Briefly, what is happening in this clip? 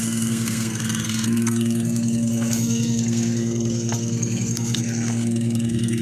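A small engine running steadily at a constant speed.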